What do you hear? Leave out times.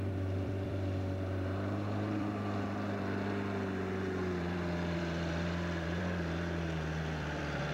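Off-road 4x4 engine running steadily.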